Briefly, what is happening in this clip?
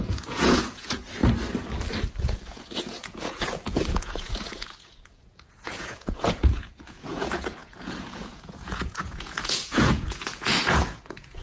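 Hands squeezing, kneading and poking a large mass of clay-mixed slime with foam beads: sticky squishes and fast runs of clicking pops. The sound comes in bursts.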